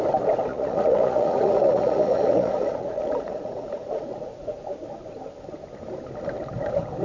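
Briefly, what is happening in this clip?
Scuba diver's regulator breathing heard underwater, with exhaled bubbles gurgling.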